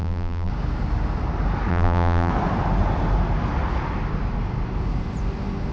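A passing vehicle's noise swelling up about one and a half seconds in and fading away a couple of seconds later, over a steady low rumble.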